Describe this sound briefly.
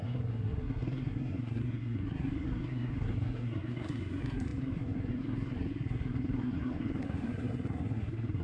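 ATV (quad bike) engine running steadily as it is ridden along a trail.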